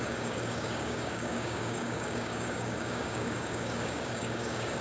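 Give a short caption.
Steady high-pitched insect chorus that does not change, over a low steady hum and a soft noise bed.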